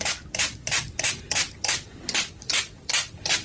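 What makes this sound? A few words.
spray bottle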